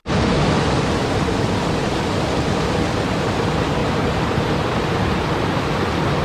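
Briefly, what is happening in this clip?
Waterfall rushing steadily, a dense, even roar of falling water.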